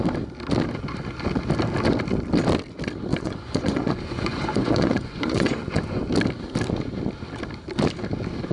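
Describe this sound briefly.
Dog sled gliding over a snow trail: a steady scraping rush of the runners on snow, broken by frequent irregular knocks and rattles from the sled as it rides over the bumps.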